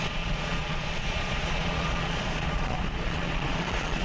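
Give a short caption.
Airliner engines running, a steady loud drone.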